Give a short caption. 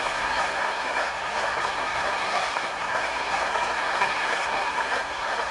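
Pesa Gama electric locomotive sounding a long horn blast as it approaches, the horn's pitch falling as it draws level.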